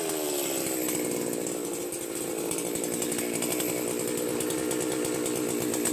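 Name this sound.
chainsaw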